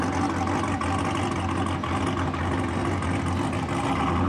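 Pickup truck engine idling steadily with a constant low rumble.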